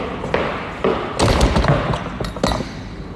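Jump rope and footsteps on a hard floor: a few separate sharp slaps and knocks, the two loudest about a second in and just under two and a half seconds in. The skipping attempt breaks off after only a few turns.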